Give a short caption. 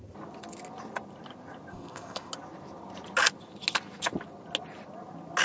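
White vinegar glugging out of a plastic bottle and splashing onto a rusty steel billhook blade lying on a plastic sheet, for a rust-removing vinegar soak.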